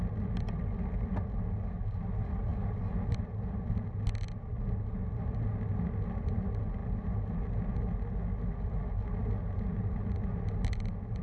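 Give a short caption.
Steady low wind rumble and road noise on a racing bicycle's camera microphone at race speed, with a few sharp clicks and knocks.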